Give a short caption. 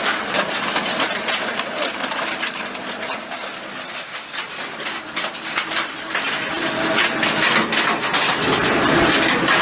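Metal pre-shredder tearing up scrap metal: a dense, continuous clatter and clinking of metal pieces over a steady machine hum.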